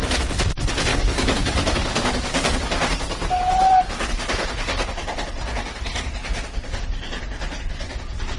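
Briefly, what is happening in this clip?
Saddle tank steam locomotive working hard with a coach train, its sharp exhaust beats coming in quick succession over a low rumble.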